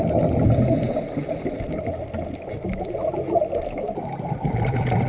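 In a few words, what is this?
scuba bubbles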